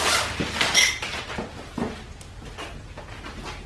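A roll of screen mesh being handled and unrolled over a screen door frame: a rustle, then a few light knocks and scrapes.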